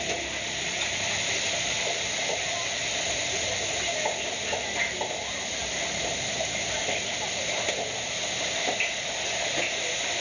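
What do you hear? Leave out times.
Gas wok burner running under a wok, a steady loud rushing hiss, with scattered light clinks of kitchen utensils over it.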